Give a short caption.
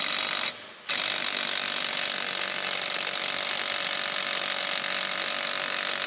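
Impact wrench running the screw of a ball joint press on a Jeep's front steering knuckle, pressing a ball joint through its bore. It hammers in three runs.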